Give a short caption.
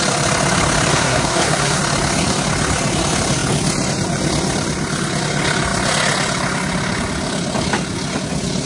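Diesel-electric locomotive CC203 0203 running hard under load, a steady heavy engine drone.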